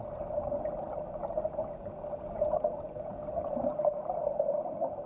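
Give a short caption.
Muffled gurgling and rushing of stream current heard from underwater.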